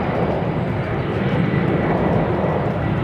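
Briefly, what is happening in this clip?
Jet airliner's engines rumbling, growing steadily louder as the plane draws nearer.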